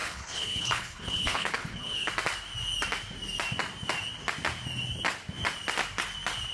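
Fireworks going off in a rapid, uneven string of sharp pops and bangs, about three a second: a barrage of consumer fireworks.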